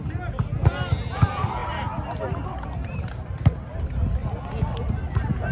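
Volleyball rally: a few sharp slaps of hands hitting the ball, the loudest about half a second in and about three and a half seconds in, over overlapping shouts and chatter from players and onlookers.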